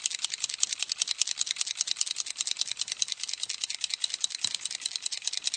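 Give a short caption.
A Scorch Marker wood-burning pen being shaken hard.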